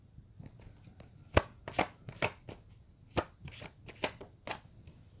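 Tarot cards being handled: a run of about seven sharp taps and slaps of cards against the deck and table, starting about one and a half seconds in.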